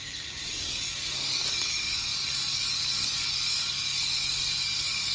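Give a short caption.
Permanent-makeup (micropigmentation) pen running with a steady high hissing buzz as it implants pigment in hair strokes along an eyebrow.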